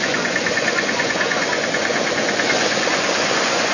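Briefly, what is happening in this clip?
Small boat's outboard motor running steadily under the hiss of surf, with waves breaking loudly over and around the boat several times.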